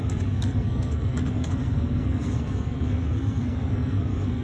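Steady low rumble of room machinery, with a faint steady hum over it and a few faint keyboard clicks as text is typed.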